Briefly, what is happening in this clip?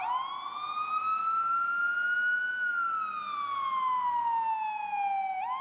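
Fire engine siren on a 2007 Spartan Gladiator / Smeal pumper responding code 3, switching back and forth between a slow rising-and-falling wail and a rapid yelp.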